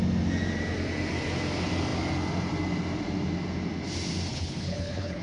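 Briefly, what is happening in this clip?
A Class 158 diesel multiple unit's underfloor diesel engines running as the train moves along the platform, with the rumble of its wheels on the rails.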